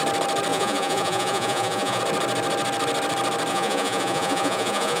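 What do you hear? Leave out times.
Metal lathe running steadily with a constant whine while its cutting tool turns down the thin centre of a connecting rod.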